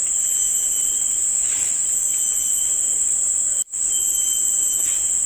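Steady, high-pitched chorus of forest insects, with a break of a split second about four seconds in.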